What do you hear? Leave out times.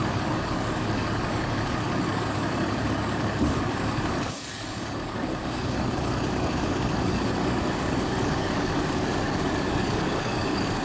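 Peterbilt 310 front-loader garbage truck's diesel engine running steadily.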